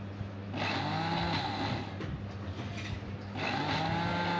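Countertop electric blender coarse-chopping fried chilies, garlic and shallots: the motor speeds up and winds down in two surges, about a second in and again past three and a half seconds.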